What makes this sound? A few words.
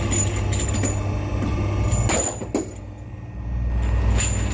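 crimping machine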